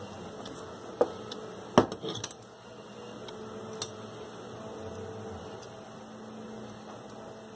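Handling of metal tools and a torch on a workbench: a few sharp clicks and knocks, the loudest about one and a half seconds in, over a faint steady hum.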